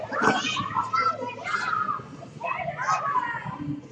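A group of children shouting and calling out over each other while they play an active game in a school gym.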